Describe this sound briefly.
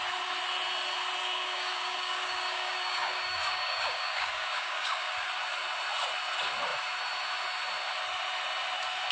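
Maspion electric hand mixer running steadily, its beaters whisking a basin of coconut oil mixed with KOH powder to lift impurities out as foam. A few faint clicks sound over the whirr.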